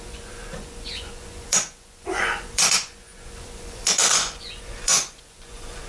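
Hand tools working on a rusted gas-tank bolt of a Mantis tiller: about five sharp metal clicks and knocks spread over a few seconds, some followed by a short scrape.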